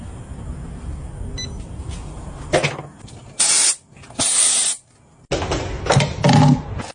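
Two short hisses from an aerosol spray can, about a second apart, sprayed into sneakers. Before them is a low, steady background noise, and after them come a second or so of knocks and handling noise.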